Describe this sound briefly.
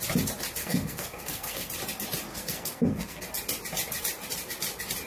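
Maltese dog rubbing and wriggling its body hard against a wall and the floor: a fast, scratchy rustle of fur on the surface. Four dull thumps come as it bumps against the wall.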